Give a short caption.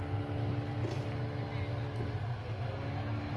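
Outboard motor of a long wooden river canoe running steadily: an even engine drone over a low rumble.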